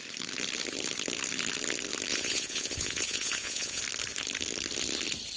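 Steady rush of water running through a garden hose, fading out near the end as the water supply is turned off.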